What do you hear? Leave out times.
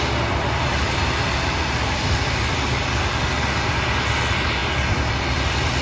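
ATR 42-600 turboprop's engines and propellers running at ground idle: a steady drone and hum.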